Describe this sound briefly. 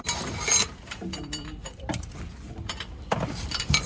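Socket ratchet wrench clicking and metal tools and parts clinking and knocking as bolts are undone on a pickup truck's propeller-shaft joint and gearbox. The knocks come irregularly, some of them sharp.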